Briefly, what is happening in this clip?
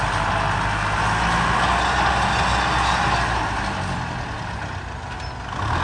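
Kubota M6040SU tractor's diesel engine running steadily under load while plowing.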